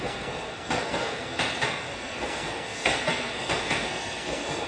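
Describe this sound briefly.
E531 series electric commuter train accelerating away from a platform.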